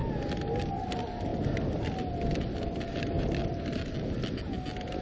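Dog sled moving over snow: a steady crackling hiss of runners and the moving team, with a thin high whine holding steady through it.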